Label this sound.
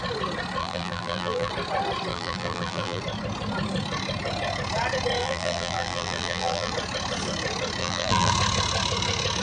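tractor engine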